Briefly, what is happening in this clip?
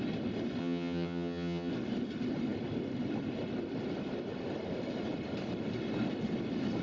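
Freight train of cement hopper wagons rolling past close by: a steady, loud rumble of steel wheels on the rails.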